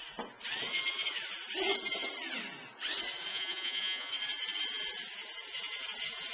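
LEGO Mindstorms NXT robot's electric servo motors whining as it drives and works its attachments. The pitch rises and falls in short runs with brief pauses, then holds a steady whine for the last few seconds.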